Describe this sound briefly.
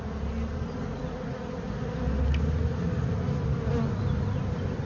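Many honeybees buzzing steadily, a continuous hum from bees crowding the open comb.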